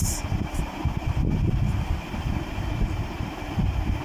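Fine-liner pen writing on paper, heard mostly as irregular low bumps and rubbing from the hand and pen pressing on the page.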